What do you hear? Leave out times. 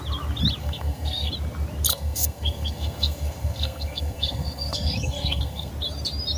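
Hummingbirds chirping faintly: scattered short high chips and squeaks, some with quick upward sweeps, over a steady low rumble.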